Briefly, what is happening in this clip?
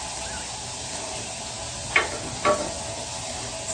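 Small rubber party balloons being handled and one blown up by mouth: brief puffs of breath and a few light clicks and rubber rubs over a steady low hiss.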